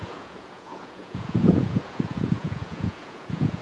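Muffled low rumbling and rustling noise over a participant's microphone on a video call. It comes in irregular spells about a second in and again near the end, over a faint steady hiss.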